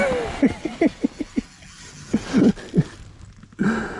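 A man's voice: a falling cry at the start, then a string of short grunting laughs and gasps, his reaction to ice-cold water as he reaches into the fishing hole.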